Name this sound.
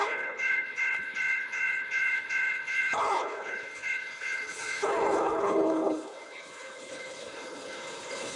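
train horn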